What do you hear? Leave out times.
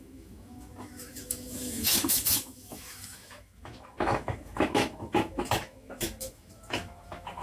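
Irregular clicks and knocks of hard objects being handled.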